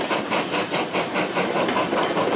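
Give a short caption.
BR Standard Class 5 two-cylinder 4-6-0 steam locomotive starting away with its train.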